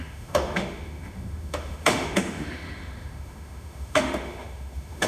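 Scattered metal clicks and knocks from hand work on a Bridgeport milling machine head, mostly in pairs a fraction of a second apart, over a low steady hum.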